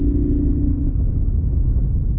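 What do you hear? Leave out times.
KTM motorcycle engine running at a steady road speed over a low rumble of wind and road noise.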